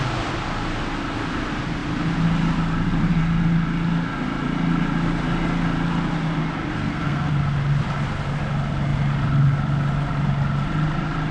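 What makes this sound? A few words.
boat motor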